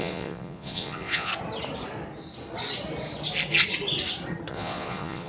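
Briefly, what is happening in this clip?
Budgerigars chattering: an irregular stream of short, squeaky chirps and warbles.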